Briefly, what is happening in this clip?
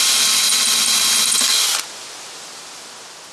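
Power drill driving a screw into a concrete block.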